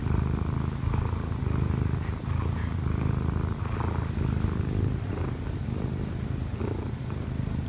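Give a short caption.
Munchkin cat purring in a steady low rumble close to the microphone as it kneads.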